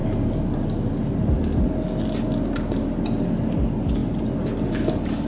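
A soft, cheese-filled stuffed biscuit being pulled apart by hand and bitten into, with faint squishing and chewing. A short sharp click comes near the end.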